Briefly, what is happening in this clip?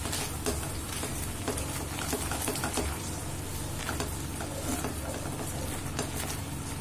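Silicone spatula stirring and scraping thick badam halwa around a nonstick pan as it cooks in ghee, with a soft sizzle and scattered small clicks.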